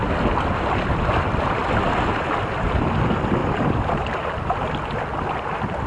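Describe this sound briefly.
Steady rush of water along the hulls of a Reynolds 21 catamaran under sail, mixed with wind buffeting the microphone.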